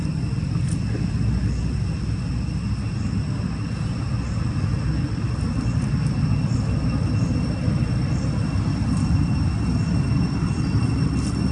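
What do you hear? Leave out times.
Steady low rumble, with faint unbroken high-pitched tones held above it.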